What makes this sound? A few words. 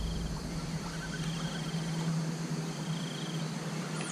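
insect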